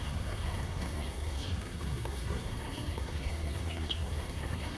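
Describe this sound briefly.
Ducklings peeping faintly.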